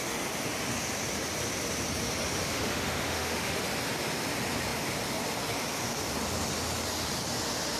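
Muddy floodwater rushing in a torrent down a street: a steady, even rushing noise that does not let up.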